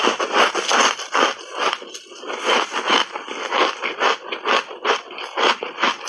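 Close-miked crunching of frozen pink berry shaved ice coated in milk powder, bitten off in a big bite and chewed in rapid, irregular crackly crunches, with a brief pause about two seconds in.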